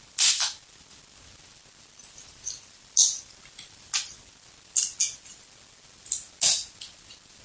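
Plastic Lego bricks clicking and snapping together as a small model is built by hand. There are about ten sharp, irregular clicks, the loudest about half a second in and another near the end.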